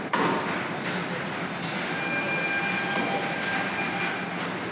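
Small electric kiddie ride train running on its circular floor track: a steady rumble of wheels on the rails with a few sharp clacks, and a thin high whine for about two seconds in the middle.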